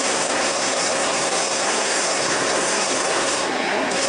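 Haas CNC mill running as its X axis is jogged toward zero: a steady mechanical hiss, whose high part drops away about three and a half seconds in as the motion eases.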